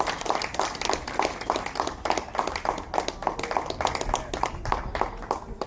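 Steady rhythmic hand clapping, about three claps a second, fading out near the end.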